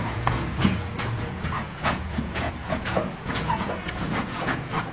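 A long knife slicing and shaving the green husk off a young coconut over a wooden chopping block: a run of short, irregular cutting and scraping strokes, a few a second.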